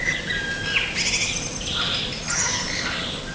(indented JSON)
{
  "title": "tondatei.de: oberbergen, kaiserstuhl, vogelatmo - oberbergen, kaiserstuhl, vogelatmo",
  "date": "2010-04-05 06:09:00",
  "latitude": "48.10",
  "longitude": "7.66",
  "altitude": "250",
  "timezone": "Europe/Berlin"
}